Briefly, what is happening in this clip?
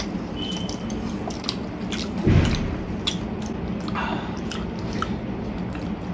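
Two people slurping and chewing spicy Korean fire noodles with chopsticks, close to the microphone: a steady run of small mouth clicks and chewing sounds.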